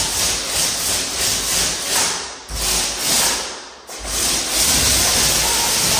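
Wet paint being spread on a wall in repeated back-and-forth strokes, a rhythmic sticky rubbing hiss, with brief breaks about two and a half seconds in and near four seconds as the tool is lifted and reloaded.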